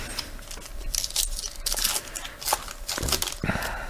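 A sealed 2022 Topps Heritage baseball card pack being torn open by hand, its wrapper crinkling and crackling in irregular bursts.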